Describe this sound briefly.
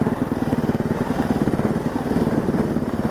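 Husqvarna dirt bike engine running as it is ridden, its pitch stepping up and down several times with throttle and gear changes.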